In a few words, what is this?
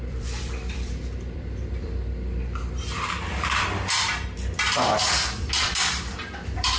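clinks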